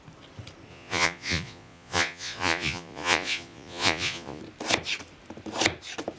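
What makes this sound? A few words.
knife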